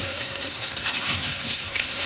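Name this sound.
frying onions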